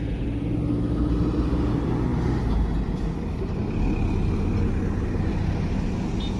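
Road traffic passing close by: a passenger bus and then a heavy multi-axle tipper truck drive past on the asphalt, a steady rumble of engines and tyres.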